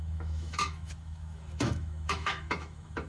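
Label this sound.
handling noise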